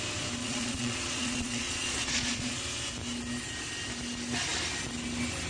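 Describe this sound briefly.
MIG welding arc crackling and hissing steadily as beads are laid on a steel-tube frame.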